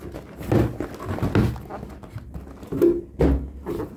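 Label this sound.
cardboard box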